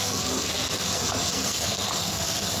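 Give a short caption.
Beef kheema with chopped onions and green chillies sizzling in a pan as it is stirred, a steady hiss with a few light clicks of the spoon against the pan.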